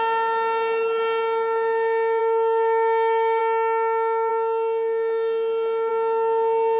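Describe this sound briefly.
American Signal T-128 rotating outdoor warning siren sounding a steady single-tone alert signal for a tornado drill. The pitch holds level while the loudness slowly swells and fades as the horn turns toward and away.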